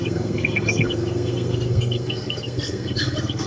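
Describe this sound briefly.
Small birds chirping repeatedly over a steady low hum.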